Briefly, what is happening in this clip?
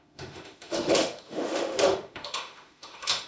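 Clicks, knocks and clatter of things being handled on a kitchen worktop.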